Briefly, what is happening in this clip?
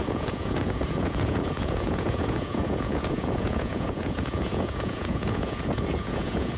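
Passenger train coach running at speed, heard from an open window: wheels rumbling on the rails with irregular knocks, wind buffeting the microphone, and a faint steady high whine underneath.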